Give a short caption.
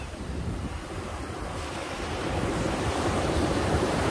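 Small sea waves breaking and washing up a sandy beach.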